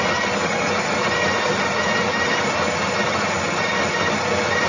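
The built-in conical burr grinder of a Sage Barista Express espresso machine running steadily, grinding coffee beans into a double-shot portafilter, a continuous motor-and-burr whir with a faint steady whine.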